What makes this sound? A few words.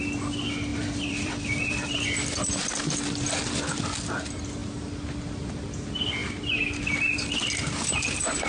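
dog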